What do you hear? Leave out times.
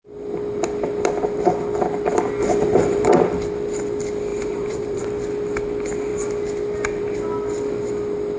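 A steady hum on one pitch throughout.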